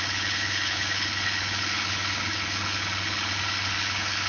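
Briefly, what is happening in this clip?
Volvo common-rail diesel engine running at a steady, held speed of about 2000 rpm, with no rise or fall in revs.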